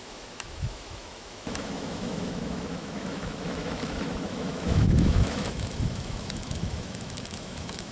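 Open fire burning with a steady rush of flame and scattered crackles, starting about two seconds in, with a louder low rush of flame about five seconds in.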